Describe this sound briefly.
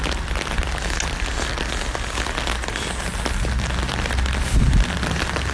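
Steady rain falling, with many separate drops ticking close to the microphone over an even hiss. A low rumble runs underneath.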